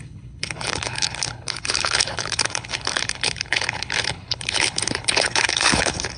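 Foil Pokémon booster pack wrapper crinkling and crackling as it is handled and opened by hand: a run of small crackles and rustles, louder about four and a half to five and a half seconds in.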